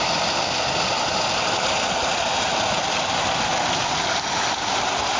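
Small garden waterfall cascading over rocks: a steady rush of falling, splashing water.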